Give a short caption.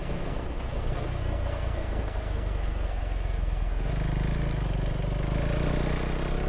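KTM 390 Adventure's single-cylinder engine running steadily at low road speed on a rough dirt track.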